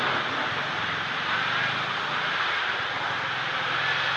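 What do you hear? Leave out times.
Pressure washer spraying water onto a car, a steady hiss of spray with a faint whine running through it.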